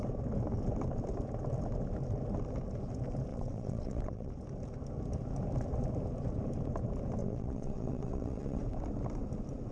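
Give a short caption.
Mountain bike rolling along a bumpy dirt track, heard from a camera mounted on its handlebar: a steady rumble of the tyres on dirt and gravel, with frequent small rattles and knocks as the bike goes over bumps.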